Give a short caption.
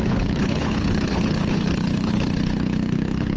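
Briggs & Stratton LO206 four-stroke single-cylinder kart engine under racing load, heard onboard.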